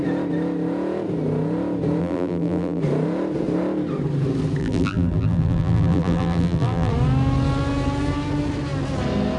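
Classic muscle car's engine revving up and down, about once a second, during a smoky burnout, with tyre squeal under it. In the second half the engine pitch climbs in one long rise.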